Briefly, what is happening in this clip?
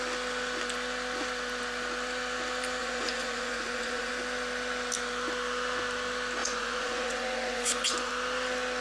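Small handheld battery-powered fan running with a steady motor hum and whir.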